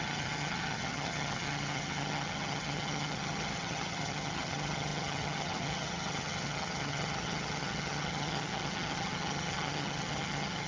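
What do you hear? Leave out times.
Motorcycle engine running steadily at cruising speed, heard from a camera mounted on the moving bike, with an even engine hum over a constant rush of wind and road noise.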